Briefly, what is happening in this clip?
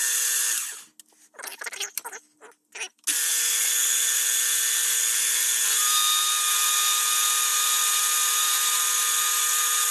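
Benchtop mill spinning aluminium bar stock in its chuck while a lathe cutting tool held in the vise turns it down: a steady motor hum under a loud, high cutting hiss.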